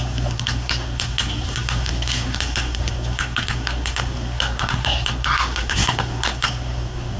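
Plastic buttons of a handheld TV remote control being pressed over and over, a fast, irregular run of sharp little clicks lasting several seconds, over a faint steady low hum.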